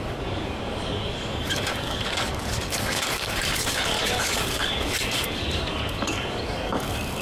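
Low background ambience with scattered light clinks and clicks, busiest in the middle, some with a short metallic ring.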